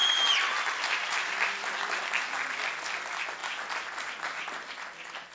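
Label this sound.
applause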